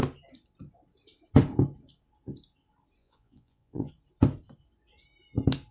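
About five sharp clicks and knocks as the parts of a Huawei Nova 3 smartphone are handled, pressed together and set down on a table.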